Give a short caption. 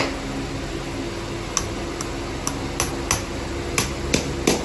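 Farrier's hammer driving nails through a steel horseshoe and leather wedge pad into a horse's hoof.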